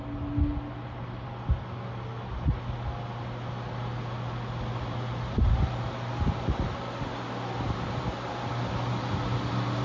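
Vintage Sears 16-inch high-velocity fan with aluminum blades running, its rush of air growing steadily louder as the shaded-pole motor slowly comes up to speed, over a steady low hum. The fan's wind buffets the microphone in several low thumps, strongest about six seconds in.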